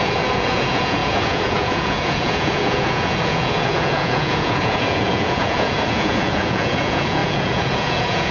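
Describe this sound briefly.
Freight train of empty covered hopper cars rolling past: a steady rumble of steel wheels on rail with clickety-clack over the rail joints. Faint steady ringing tones ride over it.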